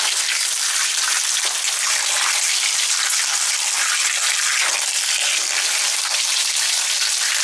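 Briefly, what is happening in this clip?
Water gushing steadily from pipe spouts and splashing onto stone paving, and into and through a bamboo basket of mushrooms being rinsed under the stream.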